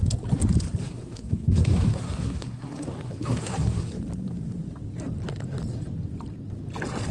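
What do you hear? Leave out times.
Water lapping and sloshing against the hull of a small outrigger boat on open sea, in uneven low surges, with wind buffeting the microphone.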